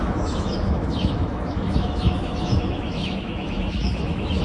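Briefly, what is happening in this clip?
Aircraft engine rumble overhead, slowly fading, with small birds chirping repeatedly over it.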